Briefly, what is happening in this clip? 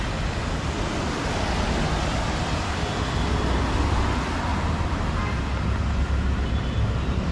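Street traffic on a wet road: passing vehicles with the hiss of tyres on wet tarmac.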